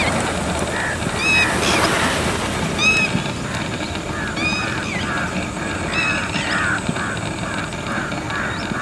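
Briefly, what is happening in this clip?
Waterbirds calling: a long run of short repeated calls.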